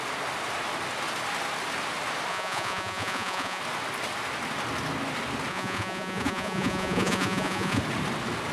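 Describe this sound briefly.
Steady rain drumming on a corrugated tin roof, with water dripping and streaming off the eave.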